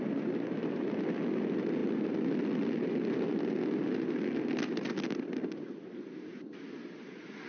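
Antares rocket exploding just after liftoff: a steady deep rumble, with a quick run of sharp crackles about four and a half seconds in, after which the rumble falls away to a lower level.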